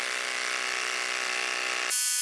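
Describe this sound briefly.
Skil 12-volt brushless impact driver on its high setting driving a long screw into dense wood, its impact mechanism hammering steadily and rapidly.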